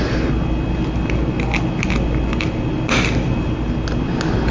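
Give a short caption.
Screwdriver and small steel kit parts being handled and screwed together: scattered light metal clicks and clinks.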